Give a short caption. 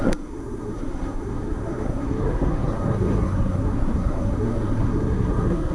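Transit bus's Cummins ISC six-cylinder diesel engine heard inside the cabin while the bus drives. The engine tone rises several times as it pulls through the gears of the Allison automatic transmission.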